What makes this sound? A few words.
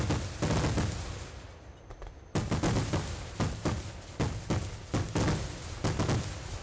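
fireworks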